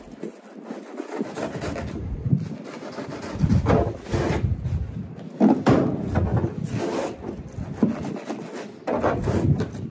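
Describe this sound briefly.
A knife skinning a zander fillet on a plastic kayak deck: irregular scraping, rubbing strokes as the blade is worked between skin and flesh while the skin is pulled back.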